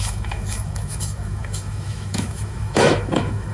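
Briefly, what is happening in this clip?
Small plastic craft containers of glitter handled and tapped over glass bowls of slime.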